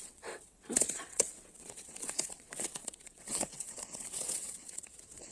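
Footsteps crunching and rustling through dry leaves, twigs and pine needles on a forest floor, an irregular run of crackles and snaps, the sharpest about half a second in.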